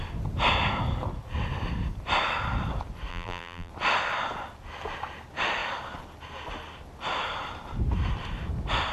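A person breathing hard close to the microphone, with one loud breath about every second and a half, over a low rumble.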